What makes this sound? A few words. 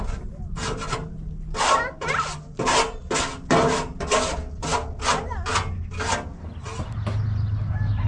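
trowel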